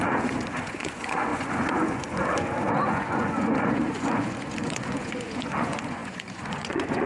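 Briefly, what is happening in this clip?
Fuego volcano erupting: a continuous deep rumbling roar that swells and falls, with many short sharp cracks and pops.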